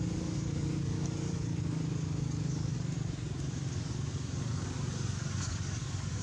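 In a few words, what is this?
ambient rumble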